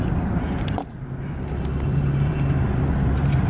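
Fingers handling a plastic toy fire truck, with one sharp plastic click about half a second in and faint ticks, over a steady low background hum.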